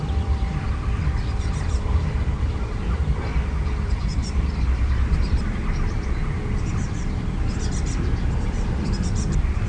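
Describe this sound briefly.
Great tit fledgling begging for food.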